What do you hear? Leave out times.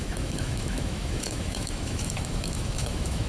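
Wood campfire crackling, with scattered sharp pops over a low steady background rumble.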